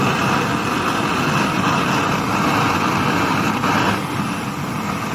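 Gas blowtorch flame burning with a steady hiss as it heats a copper sheet toward red heat.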